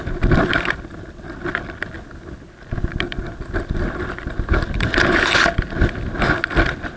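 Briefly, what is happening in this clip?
Wind rushing and kite fabric rustling against an action camera mounted on a large kite.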